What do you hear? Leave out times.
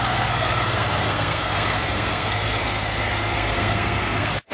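Heavy diesel semi-truck tractors running at low speed as they roll past one after another, a steady low engine drone.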